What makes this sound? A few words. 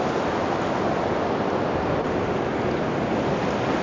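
hiss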